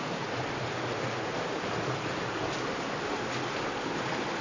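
Underground cave stream flowing, a steady rush of water.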